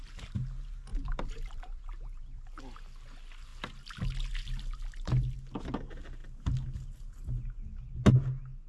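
A bass being netted and lifted from the lake, water dripping and splashing off the landing net, then a series of knocks and thumps on the boat deck as the net is brought aboard over a steady low rumble. The loudest knock comes about eight seconds in.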